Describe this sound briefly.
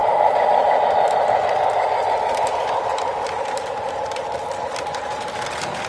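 An O gauge three-rail model freight train rolling along the track, its wheels clattering on the rails.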